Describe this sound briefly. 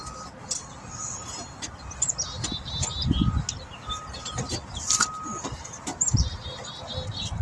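Metal clunks and knocks as a car alternator is worked down into its mounting in the engine bay, with irregular low rumbling. Small birds chirp repeatedly in the background.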